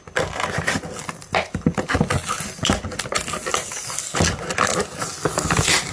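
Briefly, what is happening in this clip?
Plastic blister packaging and cardboard backing of a toy package being cut open with a blade and handled, making irregular sharp clicks and short scraping and crinkling noises.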